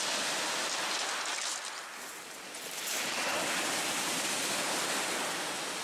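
Sea surf on a shingle beach: waves breaking and washing up the stones, with a new wave breaking loudest about three seconds in, then slowly fading.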